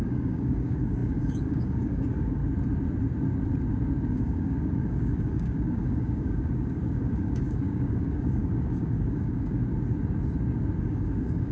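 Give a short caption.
Jet airliner cabin noise heard from a window seat over the wing in flight: a steady, even rumble of the engines and rushing air, with a faint steady hum above it.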